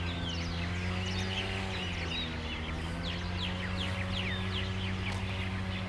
鐵漢堡, Lieyu Township - Birds singing
Birds singing, Lawn mower, Abandoned military sites
Zoom H2n MS+XY
4 November, 09:08